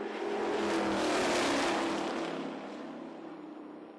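Two stock cars running side by side at speed pass by, engines swelling to a peak about a second or two in and then fading away.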